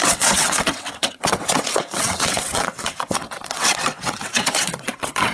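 Clear plastic blister packaging of a die-cast toy car 2-pack crinkling and crackling as it is handled and pulled open by hand: a dense, irregular run of sharp crackles that cuts off suddenly.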